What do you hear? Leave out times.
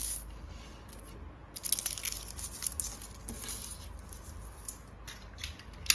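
Hands handling electrical cable and braided metal wire on a wooden tabletop: scattered taps and clicks.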